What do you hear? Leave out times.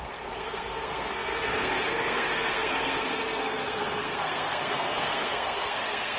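Work train passing.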